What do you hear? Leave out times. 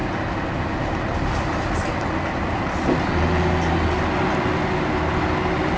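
Scania L113CRL bus's six-cylinder diesel engine running, heard from inside the passenger saloon along with rattling from the bodywork.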